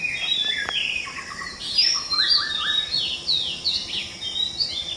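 Several birds chirping and singing in quick, overlapping short notes over a steady high hiss, a morning bird chorus.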